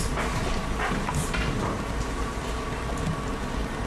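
A few faint, sharp clicks, bunched in the first couple of seconds, over a low steady hum, like a computer mouse being clicked during an online chess game.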